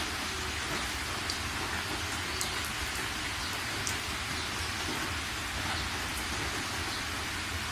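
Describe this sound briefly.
Heavy rain falling on a moving car's windshield and roof, heard from inside the cabin, with scattered drop ticks over a steady low rumble of the car on the road.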